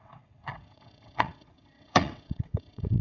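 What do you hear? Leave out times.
Plastic clicks and knocks from a Honeywell T4 Pro thermostat body being pushed back onto its wall mounting plate. There are a few separate clicks.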